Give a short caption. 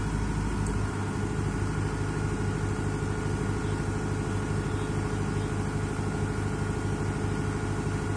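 A 40 kVA diesel generator set running steadily, a constant low engine hum with a steady pitch.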